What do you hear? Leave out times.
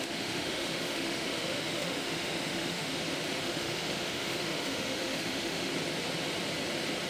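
Gopchang (small intestines) sizzling steadily as they fry in a frying pan.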